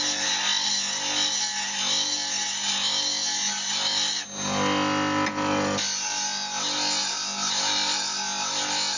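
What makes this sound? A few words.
bench grinder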